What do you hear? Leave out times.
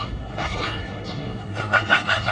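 A hen clucking in several short bursts of calls.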